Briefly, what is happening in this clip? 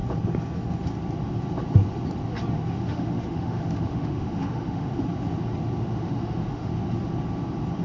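Cabin noise inside a Boeing 777-300ER taxiing, the GE90-115B engines at idle.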